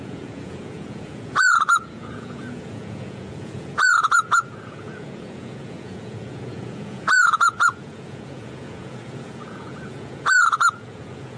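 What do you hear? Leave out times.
Zebra dove (perkutut) singing.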